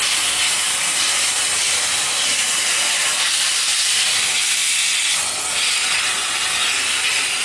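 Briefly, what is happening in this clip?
Vacuum cleaner suction through a hose wand held to a handheld Dyson's cyclone and dust bin: a steady hissing rush of air that surges a couple of times as the nozzle is worked against the parts.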